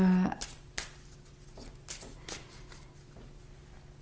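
Tarot deck being handled in the hands: a few soft, scattered clicks and rustles of the cards.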